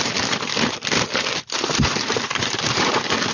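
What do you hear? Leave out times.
Bubble-wrapped packages and a plastic poly mailer bag crinkling and rustling as they are handled and packed, in irregular crackly bursts with brief pauses.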